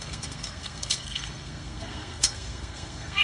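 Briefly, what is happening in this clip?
A wooden pen gate being pushed shut.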